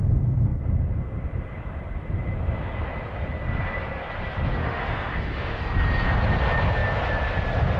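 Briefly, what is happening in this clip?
Airbus A321neo airliner landing and passing close by.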